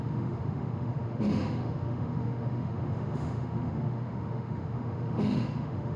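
Forceful breathing of a man working through a heavy, high-rep set of barbell back squats (315 lb): a sharp exhale about one and a half seconds in and another about five and a half seconds in, over a steady background hum.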